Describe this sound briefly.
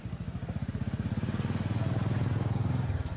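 A motor vehicle's engine passing.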